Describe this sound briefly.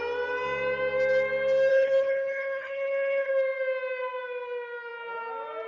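Air-raid siren wailing.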